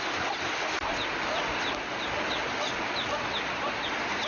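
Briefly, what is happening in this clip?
Chickens clucking and chicks peeping, many short falling cheeps in quick succession over a steady hiss.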